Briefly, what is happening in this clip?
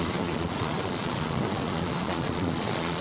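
Passenger train running at speed over a steel truss bridge, heard at an open carriage window: a steady rushing noise of wheels and rails mixed with wind on the microphone.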